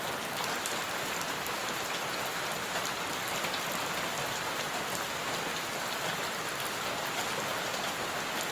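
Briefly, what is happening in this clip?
Steady rain splashing onto puddled ground, a dense patter of many small drops.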